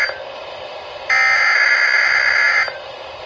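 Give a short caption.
NOAA Weather Radio data and alarm tones through a Midland weather alert radio's speaker. First come three short SAME data bursts.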